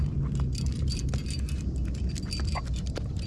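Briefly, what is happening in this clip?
Metal climbing gear clinking: carabiners and cams knocking together on a harness rack in many small, irregular clicks, over a low steady rumble.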